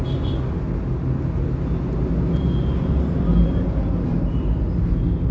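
Steady low background rumble like passing road traffic, with a few faint short high beeps scattered through it.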